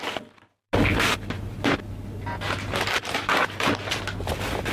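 Paper and plastic sterile packaging rustling and crinkling as it is unwrapped and laid out on a steel trolley, with several sharp crackles scattered through. The sound cuts out completely for about half a second near the start.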